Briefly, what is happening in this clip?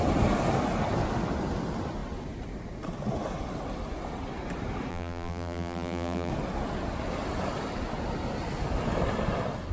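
Small ocean waves breaking and washing up a sandy beach.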